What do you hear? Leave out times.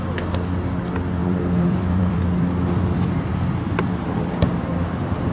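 Steady high-pitched insect buzz over a low hum, with a few sharp taps of soccer balls being kicked.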